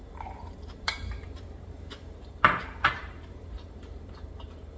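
A few sharp clicks and clinks of eating with a spoon from a dish. The loudest two come close together about halfway through.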